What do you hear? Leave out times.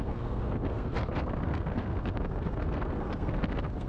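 Wind buffeting the microphone in the open-top cockpit of a 2019 Mazda Miata MX-5 at track speed, with the car's engine and road noise running underneath.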